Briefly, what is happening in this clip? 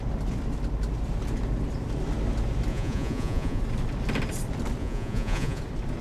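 Heavy motorhome on the move: a steady low engine and road rumble.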